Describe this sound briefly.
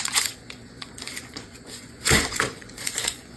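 Hard-set chocolate slab with puffed grains being broken into.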